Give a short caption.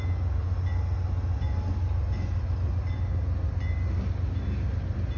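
Amtrak diesel locomotives, a GE Dash 8-32BWH leading and a GE P42DC trailing, hauling a passenger train past with a steady, loud low rumble.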